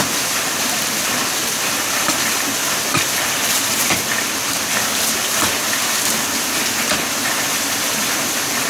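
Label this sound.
digging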